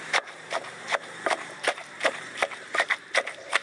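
Wooden pestle pounding cooked saba mackerel flesh in a clay mortar: a steady run of dull knocks, about three a second.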